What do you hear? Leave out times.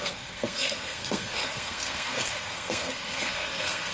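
A metal spatula stirring a sticky coconut-and-sugar filling in a metal kadai, scraping and clinking against the pan at an irregular pace over a light sizzle.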